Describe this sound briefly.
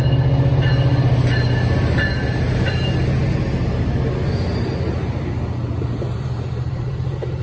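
Metra commuter train passing through.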